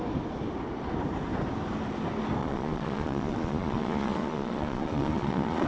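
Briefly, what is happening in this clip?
Outboard-powered boats running through the inlet: a steady engine drone mixed with the rush of water and wind.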